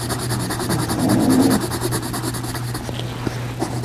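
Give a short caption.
Yellow colored pencil shading back and forth on a paper drawing pad: a soft, steady scratching of strokes over a low steady hum.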